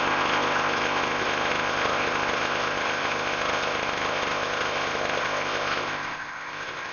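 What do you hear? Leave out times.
Milling machine cutter taking a cut across a metal block, a loud steady cutting noise over the machine's running.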